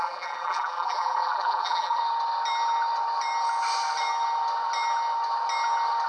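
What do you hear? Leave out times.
LokSound DCC sound decoder in a model VIA Rail P42 diesel, playing a steady diesel engine drone through the locomotive's small onboard speaker.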